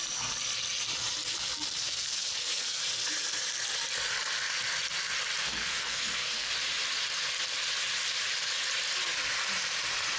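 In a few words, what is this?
frying fish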